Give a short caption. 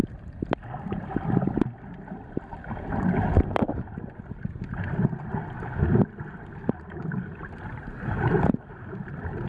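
Muffled underwater noise as heard by a submerged camera: water rushing and gurgling past as it moves, swelling and falling.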